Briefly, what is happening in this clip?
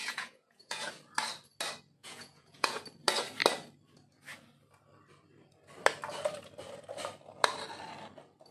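Spatula scraping and clacking against a pan of stir-fried morning glory, in irregular strokes: some quick knocks, some longer scrapes.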